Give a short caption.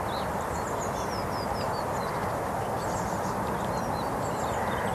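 Steady hum of distant road traffic, with small birds chirping faintly over it.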